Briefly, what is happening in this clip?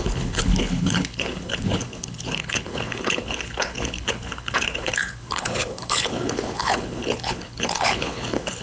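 Close-miked eating: a person chewing and biting spicy tteokbokki and fried snacks, with many short, sharp, wet clicks and crunches of mouth and food.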